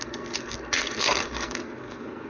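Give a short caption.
Foil trading-card pack being handled and torn open.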